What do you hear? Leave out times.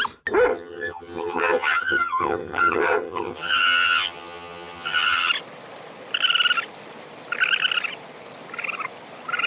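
Canada geese honking, a long run of repeated calls, with three long hisses in the later part.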